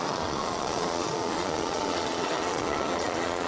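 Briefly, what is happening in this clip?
Steady, loud rush of a staged flash flood: a large volume of water surging down the special-effects canyon, with spray splashing against the tram's window.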